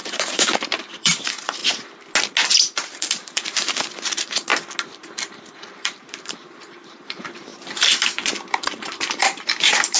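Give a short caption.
Plastic wrapping and bubble wrap being torn and pulled off a new electric bike's frame and crumpled, an irregular run of crinkling and crackling with a few short pauses.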